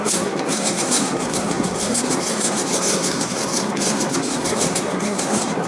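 Coarse salt shaken from a shaker onto raw steaks and a cutting board: a faint, quick run of small ticks from the grains and the shaker.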